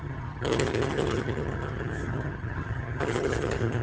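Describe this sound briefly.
Plastic balls rolling and rattling around the tracks of a plastic cat tower toy, in several short spells of clatter.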